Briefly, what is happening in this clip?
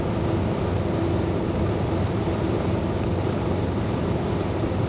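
Steady, loud drone of a 2002 NABI 40-LFW transit bus dominated by its fan.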